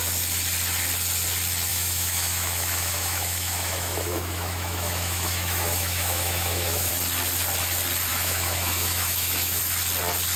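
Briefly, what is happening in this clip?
Pressure washer running with a steady low drone while its lance jet hisses and splashes into wet soil and mud, blasting out a hole.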